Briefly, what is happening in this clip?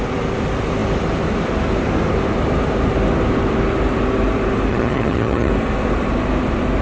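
XGMA steel-drum road roller's diesel engine running steadily, with a constant hum.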